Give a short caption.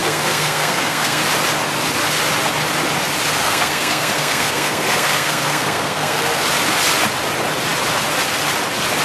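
Motorboat under way: steady rush of water along the hull and wind buffeting the microphone, over a low, steady engine hum.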